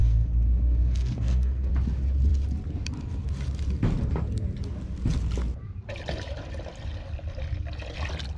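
Milk being poured into an aluminium cooking pot: a splashing pour that starts about five and a half seconds in and lasts about three seconds. Before it, wind rumbles on the microphone, with a few sharp clicks.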